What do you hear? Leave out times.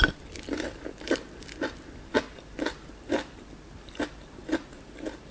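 Close-miked biting and chewing of a crispy breaded fried chicken drumstick: many sharp crunches of the coating.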